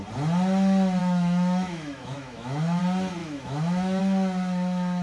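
Chainsaw revving up to full speed three times, holding each burst a second or more and dropping back briefly in between.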